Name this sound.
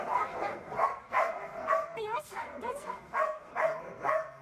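dog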